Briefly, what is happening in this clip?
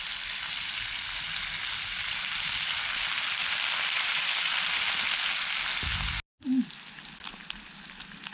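Bacon grease sizzling in a cast iron pan over a campfire: a dense, steady frying hiss that grows a little louder.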